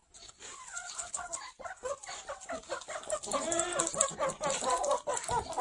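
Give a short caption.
Hens clucking and calling in a farmyard flock.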